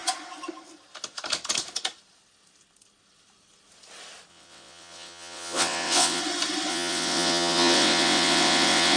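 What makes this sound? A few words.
milling machine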